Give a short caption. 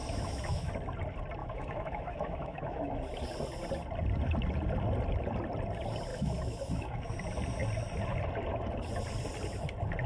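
Scuba regulators underwater.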